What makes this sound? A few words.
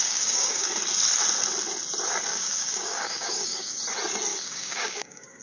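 sizzling pan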